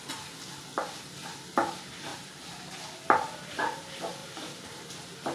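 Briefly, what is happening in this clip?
Wooden spatula stirring and scraping sliced onions frying in oil in a nonstick kadai.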